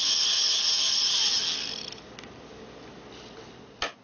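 Small geared-down DC motor running, a steady high-pitched whine from the motor and its gearbox that dies away about two seconds in.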